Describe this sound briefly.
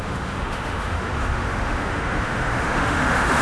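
Steady low rumble of road traffic. Two vehicles pass by, each swelling and fading away.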